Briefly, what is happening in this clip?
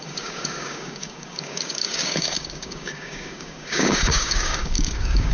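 A rock climber's breathing.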